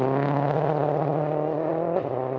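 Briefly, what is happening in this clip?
Ford Focus RS WRC rally car's turbocharged engine revving hard, its pitch climbing and dropping again and again with gear changes, swelling loud as the car passes and fading between passes, with tyres on loose gravel.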